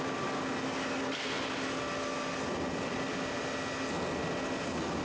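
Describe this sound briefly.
Single-screw PS extrusion line running: a steady machinery drone with rushing air noise, carrying one constant low hum and two faint higher whines.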